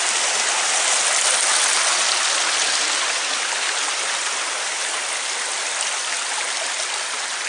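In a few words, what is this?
waterfall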